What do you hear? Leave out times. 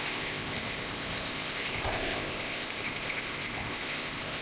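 Chicken pieces sizzling as they fry and brown in their own rendered fat in a non-stick pan, stirred with a wooden spatula; a steady hiss with a couple of light knocks.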